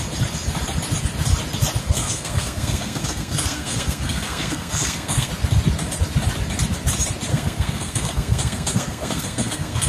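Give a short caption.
Loaded open goods wagons of a freight train rolling past close by: a steady low rumble of steel wheels on rail, with frequent sharp clicks and rattles from the wagons.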